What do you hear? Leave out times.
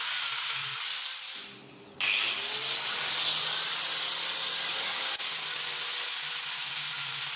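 Angle grinder fitted with a sanding disc running at a steady high whine while sanding a wooden axe handle.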